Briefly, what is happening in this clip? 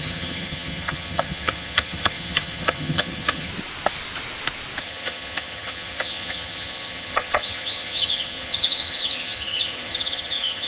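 Many birds singing and calling, with scattered sharp knocks and chopping sounds.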